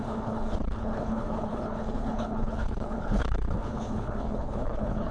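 Mercedes-Benz Citaro G C2 articulated bus's engine idling steadily at a stop, with a constant hum. A short sharp sound breaks in about three and a half seconds in.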